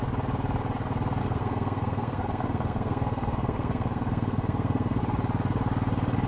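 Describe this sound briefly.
Royal Enfield Classic 500's single-cylinder four-stroke engine running under way through a Hitchcock's aftermarket silencer, a steady exhaust note.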